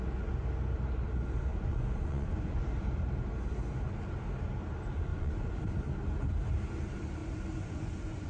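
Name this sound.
car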